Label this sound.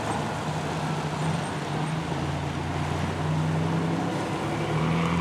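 engine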